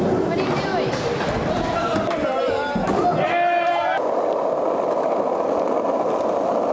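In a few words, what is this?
skateboard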